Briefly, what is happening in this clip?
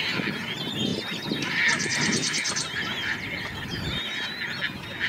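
Wild birds calling and singing around a marsh.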